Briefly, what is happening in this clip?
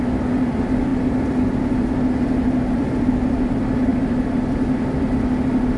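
Caterpillar 140K motor grader's diesel engine running steadily, heard from inside the cab as a constant drone with a steady low hum.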